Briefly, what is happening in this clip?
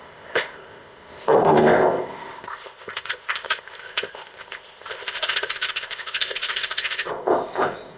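Small metal clicks and scrapes as a screwdriver works the screw out of a chrome bathroom tap's head so the head can come off.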